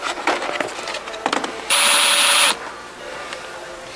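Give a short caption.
Power tools run in several short bursts while bolts are backed out of a car's floor.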